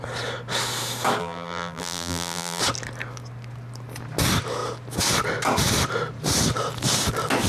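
A man breathing hard in short, forceful breaths through a high-rep set of calf presses, the breaths coming quicker and louder in the second half as he strains toward failure.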